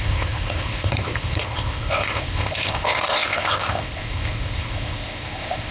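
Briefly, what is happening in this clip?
Water splashing and dripping as small die-cast metal toy cars are handled in a plastic bowl of water and a wet plastic cup is lifted off.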